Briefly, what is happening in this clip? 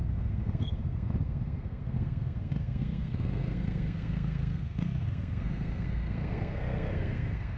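Off-road motorcycle engine running under changing throttle, its pitch rising and falling.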